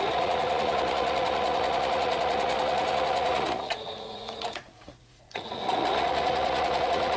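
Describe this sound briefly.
Electric sewing machine stitching fabric pieces together in two runs.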